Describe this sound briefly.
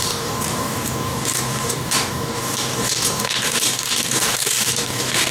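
A small clear plastic parts bag being handled and opened by hand, giving irregular crinkling and rustling with scattered small ticks. A faint steady hum sits underneath.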